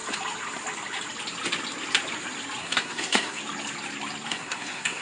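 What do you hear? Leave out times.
Light clicks and crinkles of stiff plastic pinwheel sheets being handled and folded, over a steady background hiss.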